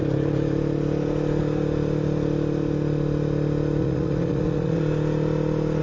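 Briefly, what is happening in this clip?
Sport motorcycle's engine under way.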